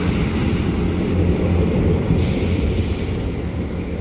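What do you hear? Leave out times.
Class 158 diesel multiple unit pulling away, its diesel engine drone and wheel-on-rail rumble fading steadily as it draws away.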